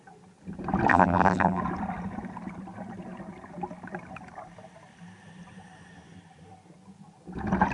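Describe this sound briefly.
Scuba diver breathing underwater through a regulator.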